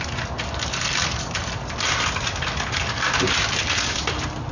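Clear plastic packaging being handled and crinkled, a run of small irregular crackles and rustles.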